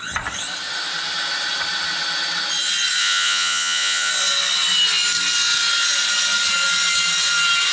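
Handheld circular saw running and cutting through a thin plywood sheet, a steady saw whine that starts about half a second in and grows fuller as the blade works through the cut.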